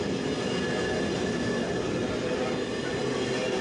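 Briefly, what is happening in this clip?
Intermodal container wagons of a freight train rolling past on the rails, a steady rumble with thin high tones from the running gear.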